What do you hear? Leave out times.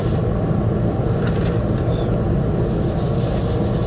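Paper and card rustling in short scattered bursts as a vinyl record's printed insert and paper inner sleeve are handled, over a steady low hum.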